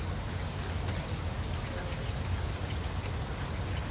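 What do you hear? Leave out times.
Steady rain falling on leafy foliage, with many small, scattered drop ticks over a low, steady rumble.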